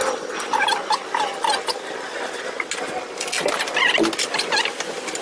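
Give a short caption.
Footsteps and handling noises on a concrete garage floor: scattered taps and clicks with short squeaks, and a few louder knocks.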